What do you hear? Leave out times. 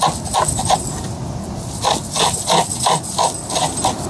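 Thin metal bangles on a wrist jingling in quick bursts of clinks as the hands work.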